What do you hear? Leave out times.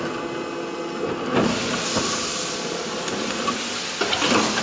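Hydraulic die-casting machine for aluminium brake shoes running: a steady hum made of several held tones.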